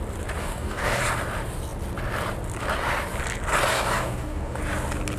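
Hands stirring a chunky potting mix of wood chips, tree bark and horticultural charcoal in a plastic basin: a few short crunching, rustling strokes.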